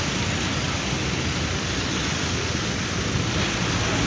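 Intercity coach bus's diesel engine running steadily with a low rumble as the bus drives slowly past and away.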